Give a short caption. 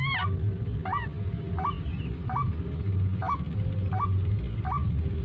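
White-breasted waterhen (ruak-ruak) calls.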